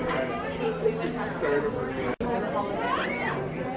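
Indistinct chatter of people talking in a shop, broken by a sudden short cut in the sound about halfway through.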